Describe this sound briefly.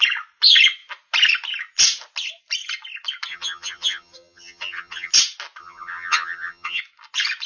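Budgerigar warbling and chattering on and on, broken by frequent short, sharp chirps.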